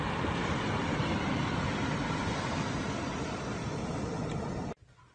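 Steady rushing beach noise, heaviest in the low end, that cuts off suddenly about four and a half seconds in.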